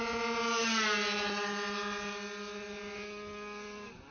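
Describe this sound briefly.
Two-stroke scooter engines held at full throttle in a drag race, a high, steady engine note.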